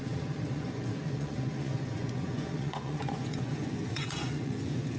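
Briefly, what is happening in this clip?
Metal spoon clinking a few times against a ceramic bowl as fried shrimp are tossed in a creamy sauce, over a steady low hum.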